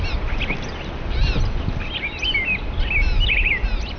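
Several songbirds chirping and singing in quick, overlapping short calls, over a low outdoor rumble.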